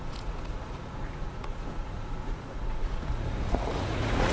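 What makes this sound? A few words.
car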